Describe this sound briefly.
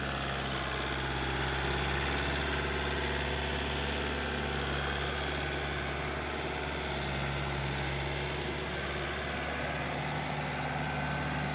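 Kubota L1-285 tractor's diesel engine running steadily, its note shifting slightly a couple of times.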